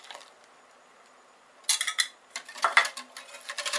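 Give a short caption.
Cornstarch being sifted through a stainless mesh sieve, with a hand tapping the sieve over a glass bowl.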